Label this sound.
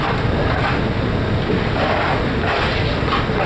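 trowel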